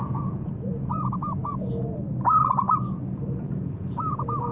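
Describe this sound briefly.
Zebra dove (perkutut) cooing.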